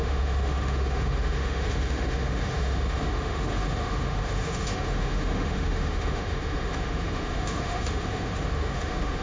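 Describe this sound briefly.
Industrial sewing machine stitching a boning casing. Its motor hums steadily.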